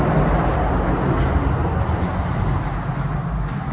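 Steady low rumble and hiss of background noise with no distinct events.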